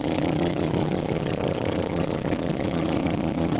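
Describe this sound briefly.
Boat engine running steadily under way.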